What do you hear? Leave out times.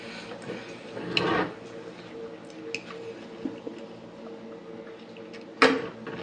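Handling and drinking from a large plastic-lidded insulated water bottle with a flip-up spout.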